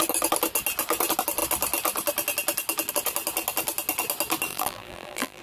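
Rapid, even clicking of a utensil beating a mixture against the side of a bowl, about ten strokes a second. It pauses about four and a half seconds in, with one lone click, and starts again near the end.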